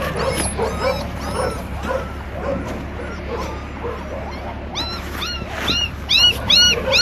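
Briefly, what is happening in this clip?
A litter of young puppies squealing and whimpering together, cold and hungry.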